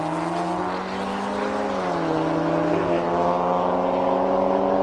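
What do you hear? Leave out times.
BMW M135i xDrive's tuned N55 turbocharged straight-six with a TTE550 big turbo, accelerating hard at full throttle. It launches and climbs in pitch through the gears, dropping sharply at each upshift, fades as the car runs away.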